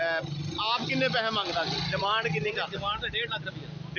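Men's voices talking at a busy roadside, over a motor vehicle's engine hum that runs close by for about three seconds and drops away near the end.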